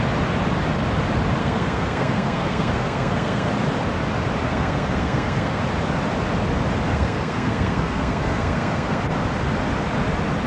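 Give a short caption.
Ocean surf breaking over a rocky reef and washing up the shore, a steady rush of noise with no distinct single wave crashes, and wind buffeting the camcorder microphone.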